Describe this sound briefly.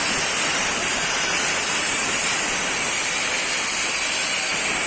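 Bosch GDC 120 electric wall cutter running at full speed with its diamond blade cutting a groove down a brick wall: a steady, high grinding hiss at an even level throughout.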